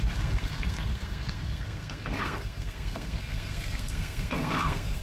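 Stir-fried luffa, egg and squid sizzling in a pan, stirred with a few brief scrapes of the utensil through the food, about every two to three seconds.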